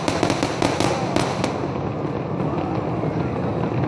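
Aerial fireworks shells bursting in a rapid string of about ten sharp bangs over the first second and a half, then stopping, leaving a steady background din.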